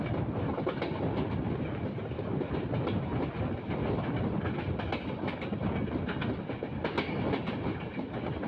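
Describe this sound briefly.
Moving passenger train heard from an open window of one of its coaches: a steady rumble of wheels on the rails and rushing air, with irregular clicks and clacks as the wheels pass over rail joints.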